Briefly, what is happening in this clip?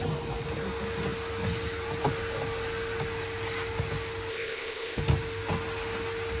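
Vacuum cleaner running steadily, a steady motor whine over the rush of air through its hose. There are occasional short knocks and scrapes as the nozzle is worked along the floor edges.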